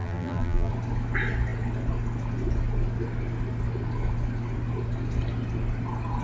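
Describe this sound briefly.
Steady low hum with hiss, the background noise of the recording setup.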